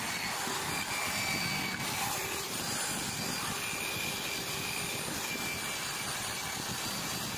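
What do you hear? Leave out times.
Electric drill spinning a small wire wheel brush against rusty steel to strip the rust.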